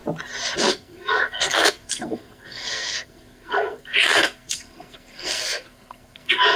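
Close-miked mouth sounds of licking and sucking food off fingers, with lip smacks and several sharp breaths and breathy hisses in between. A faint steady hum runs underneath.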